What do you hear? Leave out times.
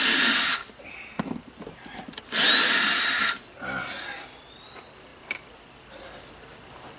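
Ryobi cordless drill driver backing screws out of a camper's window frame in about six short runs, two of them close together, each whining up to a steady pitch as it spins up. Light clicks from the screws and bit fall in the gaps between runs.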